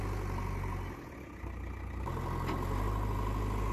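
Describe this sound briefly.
JCB backhoe loader's diesel engine running steadily while the front loader bucket pushes soil.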